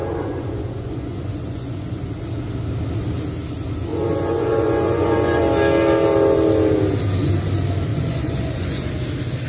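Norfolk Southern diesel freight locomotive's air horn sounding one continuous blast of about three seconds, starting about three and a half seconds in. Beneath it runs the steady rumble of the lead locomotives and the wheels of the passing double-stack intermodal train.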